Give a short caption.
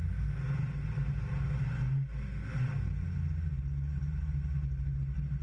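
Vehicle engine running as it drives along a muddy dirt track, its pitch rising and falling several times as it revs up and eases off.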